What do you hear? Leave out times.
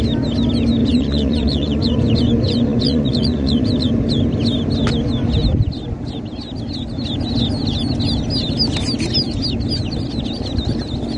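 A crowd of baby chicks and ducklings peeping.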